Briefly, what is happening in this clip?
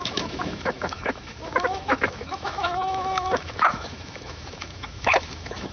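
Chickens calling.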